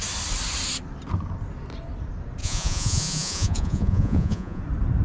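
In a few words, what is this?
spray can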